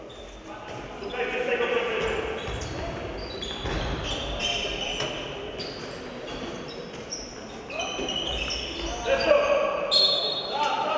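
Handball bouncing on a wooden sports-hall floor during play, with shoes squeaking and players' shouts echoing around the hall. It gets louder in the last couple of seconds.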